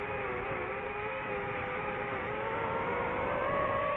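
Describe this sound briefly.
DJI FPV drone's motors and propellers whining in flight.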